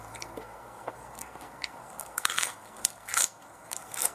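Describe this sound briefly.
Close-up mouth sounds of a person biting into and chewing a crisp curly lettuce leaf wrapped around raw salmon salad.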